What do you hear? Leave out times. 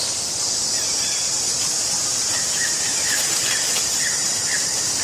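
Steady high-pitched drone of insects.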